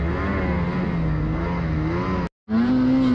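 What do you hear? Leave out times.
Ski-Doo turbocharged two-stroke snowmobile engine running hard under load in deep powder, its pitch rising and falling continuously as the throttle is worked.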